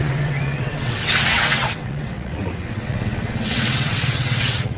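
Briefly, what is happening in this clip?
Hot steel machete blade hissing as it is quenched in a water trough to harden it, in about seven separate bursts of sizzling. A steady low hum runs underneath.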